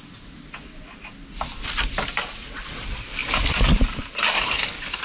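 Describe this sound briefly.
Dry leaves and twigs crackling and snapping as they are handled and stepped on.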